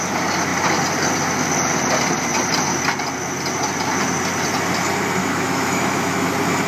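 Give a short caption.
Shantui SD32D crawler bulldozer running steadily as it pushes rock, its diesel engine under load.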